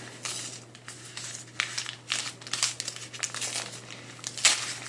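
Brown paper Amazon mailer crinkling and rustling as it is handled and pulled open by hand, in irregular crackles with a louder one near the end.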